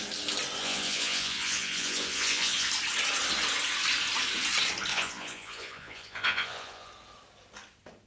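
Water running from a bathroom tap into a sink while a man washes his face with his hands. It fades out about two thirds of the way through, with one short sharp sound near the end.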